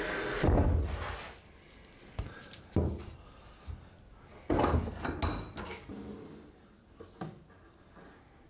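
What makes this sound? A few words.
hand plane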